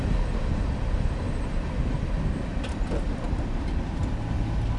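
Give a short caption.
Steady rolling rumble of a CSX mixed freight train moving away after its cars have cleared the crossing.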